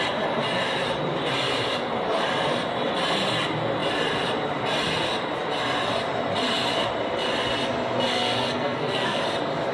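Gauge 1 KM1 model steam locomotive running slowly, its sound system giving an even rhythm of steam chuffs, a little under two a second.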